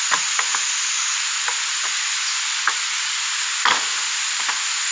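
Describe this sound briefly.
Outdoor forest ambience: a steady high hiss with a thin, steady high-pitched tone over it, broken by a few light clicks and knocks.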